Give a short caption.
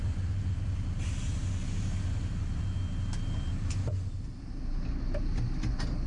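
JCB 4CX backhoe loader's diesel engine running steadily, heard from inside the cab. A thin high tone comes and goes, and there are a few short clicks and hisses.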